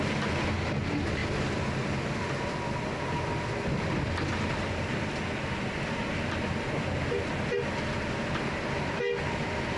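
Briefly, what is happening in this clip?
Inside the cabin of an intercity diesel bus cruising on a wet highway: a steady engine drone with tyres hissing on the wet road.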